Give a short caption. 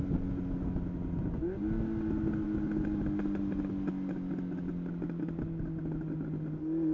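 1992 Honda CB750 Seven Fifty's carburetted air-cooled inline-four, on an exhaust without mufflers, accelerating through the gears: the engine note climbs and drops sharply at each of several upshifts. In one stretch it eases off and the pitch sinks slowly. Wind rumble sits underneath.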